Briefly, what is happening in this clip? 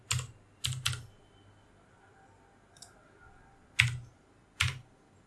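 Computer keyboard typing.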